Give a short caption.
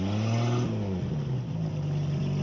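Sterndrive engine of a 1994 Four Winns Freedom 170 idling on the trailer, cooled by a garden hose on the outdrive, with water splashing from the drive. It is revved up and back down briefly several times.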